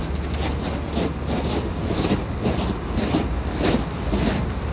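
Footsteps crunching on a gravel path, two people walking in rubber boots at about three steps a second, over a steady low rumble.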